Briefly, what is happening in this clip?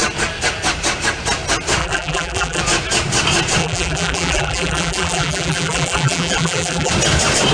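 Steam exhaust beats of the working replica of the 1830 locomotive Planet as it runs towards the listener.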